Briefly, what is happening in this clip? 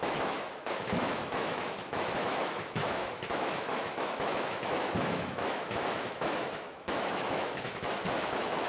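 A string of firecrackers going off in rapid, dense cracks.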